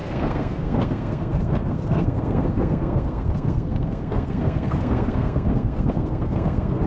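Strong wind buffeting the microphone on the deck of a sailboat under way in rough sea, a loud, steady rumble broken by many short sharp cracks.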